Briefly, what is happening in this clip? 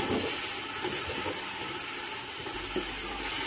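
Sliced capsicum, onion and tomato sizzling steadily in hot oil, stir-fried with a wooden spatula scraping around a metal pot, after vinegar and soy sauce have gone in.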